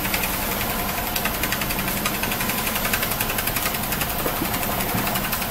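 Doll 505/4 overtype model steam engine running very quietly under steam, its twin flywheels turning with a faint, fast, even ticking.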